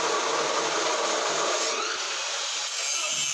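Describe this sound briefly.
Handheld angle grinder grinding a metal workpiece clamped in a bench vise, a loud, continuous grinding noise.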